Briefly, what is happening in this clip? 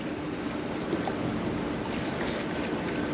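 Lake waves washing and splashing against a concrete pier wall, with wind on the microphone and a steady low hum running beneath.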